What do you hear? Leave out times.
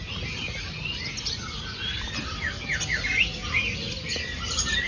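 Caged songbirds chirping: scattered short, high chirps and quick rising notes.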